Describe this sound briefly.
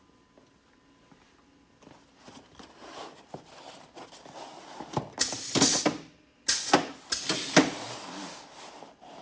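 A corrugated cardboard box being handled, with quiet rustling and knocks as its flaps are folded.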